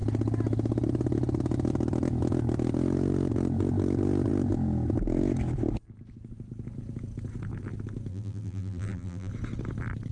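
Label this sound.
motorcycle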